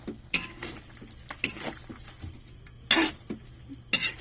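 Spatula scraping and clattering against a wok while stir-frying, four strokes about a second apart, with a light sizzle from the pan underneath.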